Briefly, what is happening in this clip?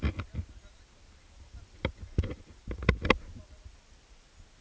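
Wind buffeting and water noise on an action camera's microphone aboard a moving personal watercraft at sea.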